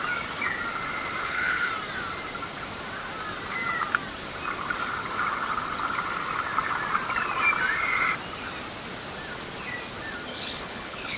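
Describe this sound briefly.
Dawn chorus in the African bush.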